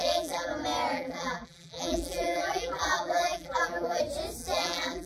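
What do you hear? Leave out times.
A class of young children reciting the Pledge of Allegiance together in unison, phrase by phrase, with short breaks between phrases.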